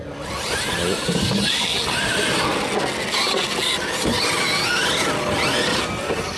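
Losi LMT radio-controlled monster trucks racing on dirt: their electric motors whine, repeatedly rising and falling in pitch with the throttle, with scattered knocks, the loudest about three and a half seconds in.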